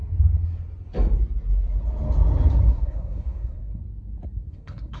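Schindler hydraulic lift car running with a steady low rumble inside the cab, with a thump about half a second in. It then arrives, and its doors slide open with a few clicks near the end.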